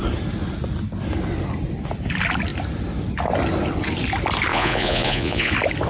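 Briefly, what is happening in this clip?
Footsteps sloshing through shallow water and mud: a series of irregularly spaced wet splashes.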